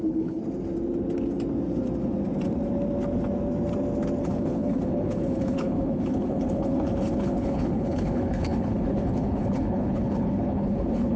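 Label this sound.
jet engine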